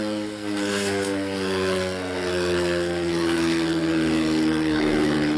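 Beyblade Burst top on a smooth plastic Yielding driver spinning on the floor of a plastic stadium: a steady humming whir whose pitch slowly falls.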